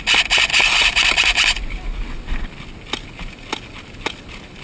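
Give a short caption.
Magpul Masada airsoft rifle firing: a couple of sharp shots, a brief pause.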